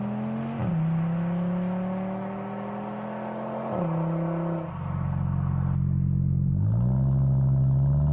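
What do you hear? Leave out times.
Audi RS3 8Y's 2.5-litre inline five-cylinder engine through a Provocateur aftermarket exhaust, heard close to the tailpipe, accelerating hard with several quick upshifts, each a sudden drop in pitch before it climbs again, with some steadier stretches between pulls.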